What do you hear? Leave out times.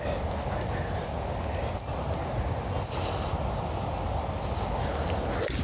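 Strong wind buffeting the microphone.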